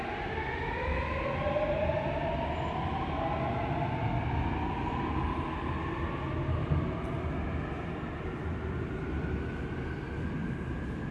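Seoul Subway Line 7 train pulling out: the whine of its traction motors rises in several tones as it speeds up, over a steady low rumble of the train running.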